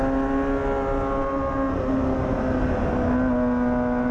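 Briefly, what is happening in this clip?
2023 Kawasaki ZX-6R's 636 cc inline-four engine under way.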